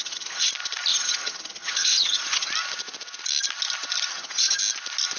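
MIG welder striking short tack welds on thin 18-gauge sheet steel: about eight brief bursts of arc sizzle, each well under a second, with short gaps between as the trigger is pulsed.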